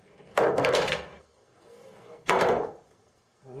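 An American pool ball dropping through the middle pocket of a UK slate-bed pool table and running down the ball-return runway. Two heavy knocks sound about a second and a half apart as the ball falls and strikes the wooden runway. The oversized ball clears this pocket and reaches the bottom of the table without jamming.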